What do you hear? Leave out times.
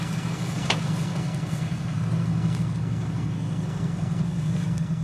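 Jeep Wrangler engines running at low speed as the Jeeps crawl over rocks, a steady low hum that swells and eases.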